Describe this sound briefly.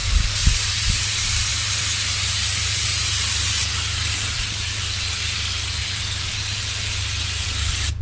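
Compressed-air spray gun hissing in long passes over a car bumper repair. The trigger is released a few times.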